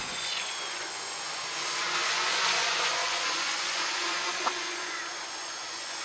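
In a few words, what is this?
tricopter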